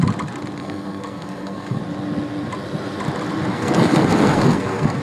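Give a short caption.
Ride noise on a Doppelmayr detachable chairlift.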